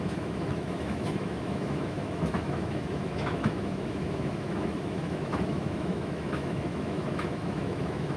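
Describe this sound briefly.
Indesit IDC8T3 condenser tumble dryer running: the steady hum and rumble of its motor and turning drum, with scattered clicks and knocks.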